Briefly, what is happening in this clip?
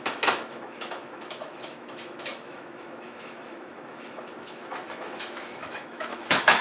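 Clicks and knocks of an Elinchrom Rotalux Deep Octabox softbox being handled and fitted onto a light stand.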